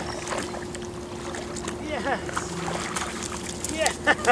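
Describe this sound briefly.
Outdoor riverbank ambience.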